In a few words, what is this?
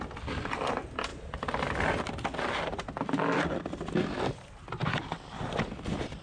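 footsteps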